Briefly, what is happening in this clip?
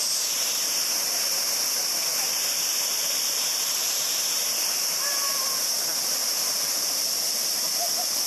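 Waterfall pouring steadily into its plunge pool, a constant hiss-like rush of water, with faint voices now and then.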